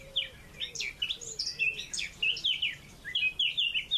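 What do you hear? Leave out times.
Blackbird nestlings begging.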